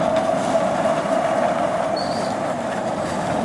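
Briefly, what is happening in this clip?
Miniature steam train running on 7.25-inch-gauge track: steam hissing over the rolling of the wheels.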